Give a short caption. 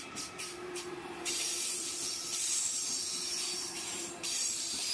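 Deutsche Bahn ICE high-speed train running slowly alongside the platform.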